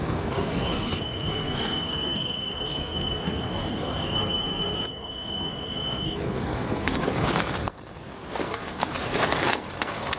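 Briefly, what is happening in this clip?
Tropical forest insects droning at a high pitch.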